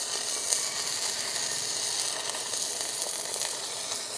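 Arc of a Sanjoe stick (MMA) welder burning a 4 mm electrode at its maximum current of about 250 A: a steady sizzling crackle. The welder finds the arc too strong at this setting.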